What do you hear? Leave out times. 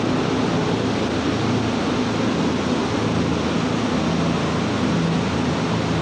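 Steady rushing noise with a low mechanical hum, unchanging throughout.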